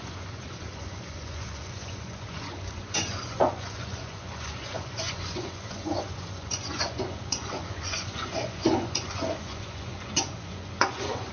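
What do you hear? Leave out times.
Chicken, onion and tomato sizzling steadily in a kadhai while a slotted spatula stirs and turns them.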